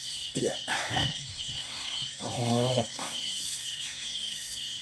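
Field crickets chirping steadily in the background, an even train of about two to three short high chirps a second. A man's brief voiced sound about two and a half seconds in is the loudest thing, with a short rustle near one second.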